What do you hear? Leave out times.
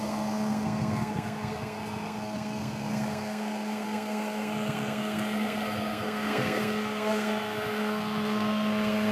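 Cordless battery-powered push lawn mower running, its electric motor and blade giving a steady, even-pitched whine while it cuts grass.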